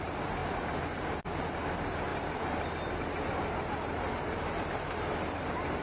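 Steady rushing of a fast, swollen river, mixed with the low running of a Volvo truck's diesel engine as it crawls over a plank bridge. The sound drops out for an instant about one and a half seconds in.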